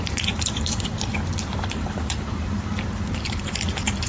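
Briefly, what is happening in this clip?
Otter eating dry food pellets from a ceramic bowl: faint, irregular crunching and clicking of chewed and pawed pellets.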